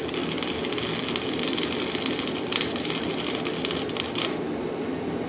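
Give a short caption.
A hammer striking a steel exhaust pipe.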